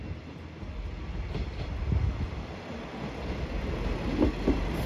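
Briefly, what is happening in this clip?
A train running past on the rails.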